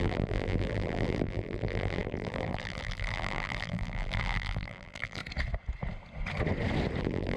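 Whitewater rapids churning and splashing over a GoPro action camera that is dunked into and through the water. The heavy churning eases briefly about four and a half seconds in and comes back strongly near the end.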